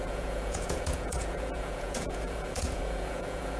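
Computer keyboard being typed on: several separate key clicks at an uneven pace as a terminal command is entered, over a steady low hum.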